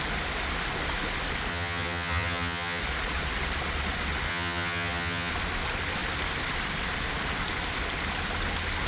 Maribor, Pekrski potok - small creek
Pekrski potok comes from the Pohorje mountains and flows through parts of the city. the little stream isn't in a good condition
(SD702 DPA4060)